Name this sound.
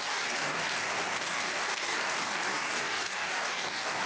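applause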